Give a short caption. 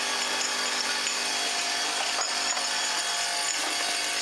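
Automatic bottle filling and capping machine running: its conveyor and drive motors make a steady mechanical noise with several held tones over it.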